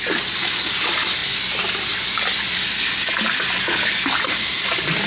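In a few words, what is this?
bath tap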